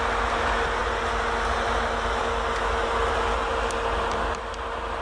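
Diesel locomotives, a GE B40-8W and a small maintenance switcher, running their engines as they move slowly, a steady drone with a steady hum. The sound eases slightly about four and a half seconds in.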